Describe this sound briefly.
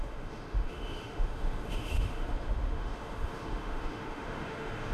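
A steady rumbling noise with a hiss, uneven in loudness, with a few faint short high tones over it.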